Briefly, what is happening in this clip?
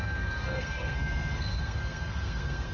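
Chimes ringing: several clear high tones sounding and fading in overlapping turns, over a steady low rumble, with a few faint clicks.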